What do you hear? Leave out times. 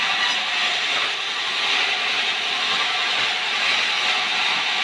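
Sawmill band saw running with a loud, steady hiss and whine that holds unchanged throughout.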